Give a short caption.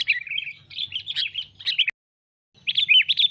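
Sooty-headed bulbul (kutilang) calling: repeated bursts of fast, chattering notes.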